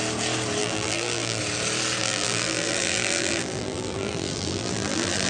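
Lifted mud truck's engine revving hard through a mud pit, its pitch rising and falling. A steady hiss over it cuts off about three and a half seconds in.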